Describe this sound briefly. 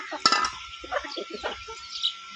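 Domestic chickens clucking and chicks cheeping, with short scattered calls throughout.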